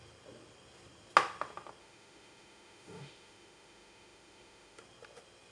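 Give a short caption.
A small plastic glue bottle set down on a wooden craft board.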